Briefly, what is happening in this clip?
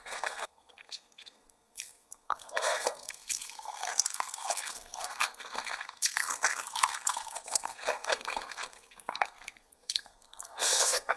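Close-miked wet chewing and mouth sounds of a person eating saucy grilled scallops: dense runs of squishy, clicking smacks.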